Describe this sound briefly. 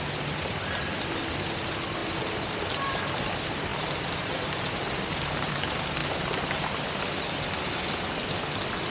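Steady rushing noise like flowing or falling water, with a faint low hum that comes and goes.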